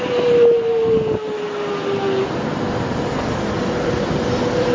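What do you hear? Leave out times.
X'Trapolis 100 electric train pulling into a station platform, its traction motors whining in falling tones as it brakes, over a steady rumble of wheels on rails.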